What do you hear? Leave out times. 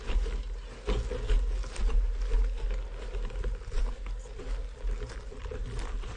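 Wind buffeting the microphone as a heavy, pulsing low rumble, over the crunching and rattling of bicycle tyres rolling on a gravel track, with many short sharp clicks and knocks.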